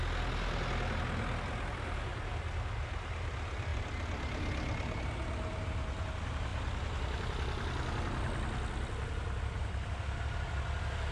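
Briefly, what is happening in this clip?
A line of vintage tractors driving past one after another, their engines running steadily with a low, even thrum. The sound swells louder each time another tractor passes close, several times over.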